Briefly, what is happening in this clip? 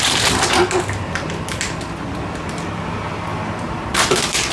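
Crinkling and crackling of a foil wrapper being handled and peeled open around a small blind-box figure.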